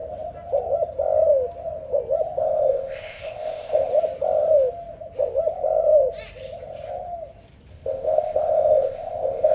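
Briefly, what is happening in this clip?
Spotted dove cooing.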